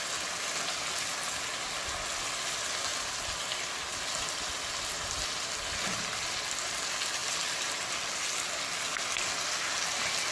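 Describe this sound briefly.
Chicken pieces in a dark sauce sizzling steadily in a pan.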